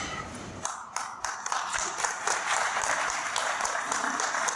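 Audience applause breaking out about a second in, with one nearby pair of hands clapping sharply and evenly, about four claps a second, above the crowd.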